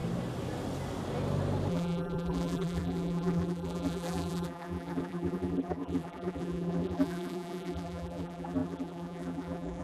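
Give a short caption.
Road traffic on a city street: car and truck engines running and tyre noise.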